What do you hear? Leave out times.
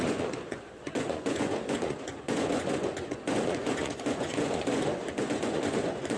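Aerial fireworks shells bursting in quick succession, their glittering stars breaking with dense crackling. The barrage is near-continuous.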